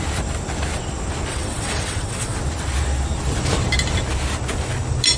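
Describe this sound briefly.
Forging tongs and a small hand-forged metal pendant being handled over an anvil.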